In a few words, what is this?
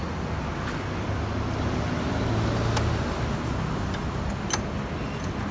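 petrol engine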